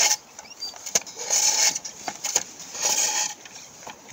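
Ride-on toy excavator bucket scraping into packed snow in three short strokes, about a second and a half apart, with a few sharp clicks from the digger arm in between.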